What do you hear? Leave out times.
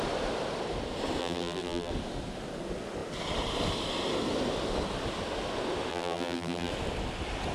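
Surf breaking and washing up a sandy beach in a steady wash of noise, with wind buffeting the microphone.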